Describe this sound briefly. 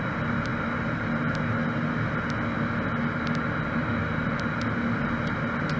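Cessna 152's four-cylinder Lycoming O-235 engine and propeller running at a steady cruise setting, heard as a constant drone inside the cabin.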